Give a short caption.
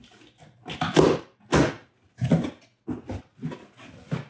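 Packing tape being slit and torn off a cardboard shipping box.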